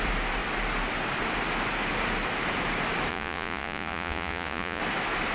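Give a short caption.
A river rushing steadily, an even roar of flowing water.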